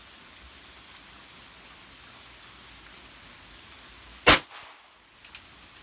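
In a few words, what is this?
revolver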